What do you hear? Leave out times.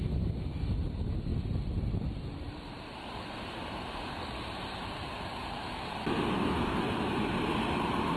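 Airliner jet engines on an airfield.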